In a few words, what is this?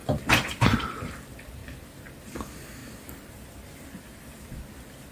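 chewing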